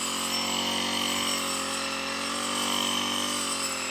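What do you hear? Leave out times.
Petrol brush cutter running steadily while cutting tall grass, its engine note wavering a little as the blade meets the grass.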